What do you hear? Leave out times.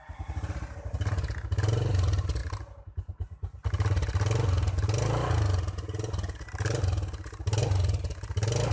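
Yamaha Crypton Z motorcycle's single-cylinder four-stroke engine running.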